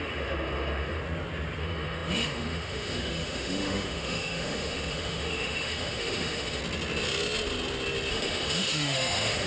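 Motocross bike engine running, with a short rev about two seconds in and a sharper, louder rev near the end.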